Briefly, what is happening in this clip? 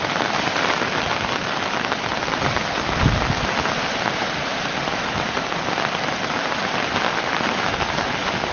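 Swollen, muddy river in flood rushing past in a steady, even roar of water.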